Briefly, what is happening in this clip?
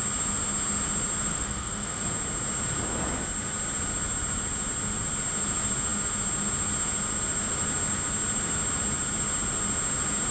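Electric motor and propeller of an FPV model plane running steadily in cruise, heard from the onboard camera with a loud rush of wind over the microphone. A thin, steady high whine runs over it.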